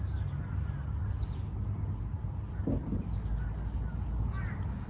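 Birds chirping in short scattered calls over a steady low rumble, with one short, louder sound about three seconds in.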